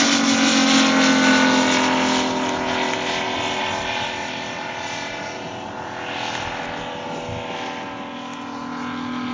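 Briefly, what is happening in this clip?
A propeller biplane's engine running in flight.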